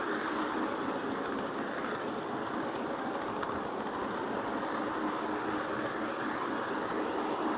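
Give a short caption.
O scale Lionel model train running on three-rail track, heard close up from a car riding on it: a steady rolling rumble of wheels on rail.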